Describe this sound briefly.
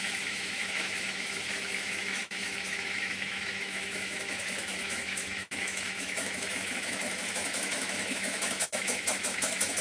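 Butter and oil sizzling and bubbling as they melt in a skillet over a gas burner.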